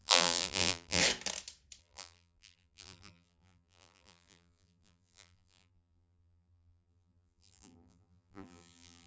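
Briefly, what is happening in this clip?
Loose sheets of old book paper rustling and crinkling as a hand handles and smooths them on a hard tabletop. The sound comes in two loud spells.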